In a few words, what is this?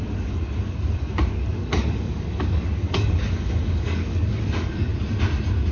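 train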